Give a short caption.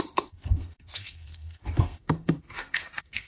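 Tap water running and splashing over plastic parts being rinsed by hand in a sink, with many clicks and knocks as the parts are handled and set down.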